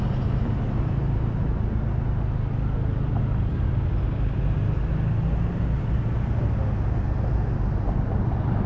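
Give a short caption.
Road traffic: a steady rumble of engines and tyres, with vehicles swelling and fading as they pass close by several times.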